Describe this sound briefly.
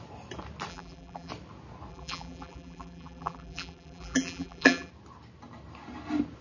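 A person chewing and biting food close to the microphone: instant noodles and a breaded cheese milanesa.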